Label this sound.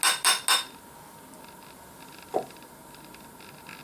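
makeup brush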